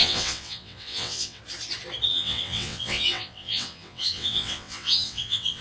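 European goldfinches twittering faintly: short runs of quick, high chirping notes, with a few soft rustles of movement near the start.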